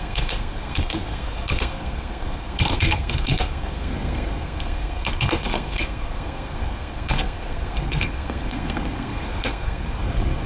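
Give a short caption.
Computer keyboard being typed on: faint, irregular keystrokes, single taps and short clusters with pauses between them.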